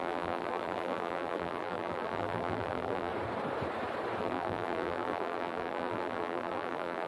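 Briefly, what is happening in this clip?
Mountain river rushing over rocky rapids: a steady, even rush of water.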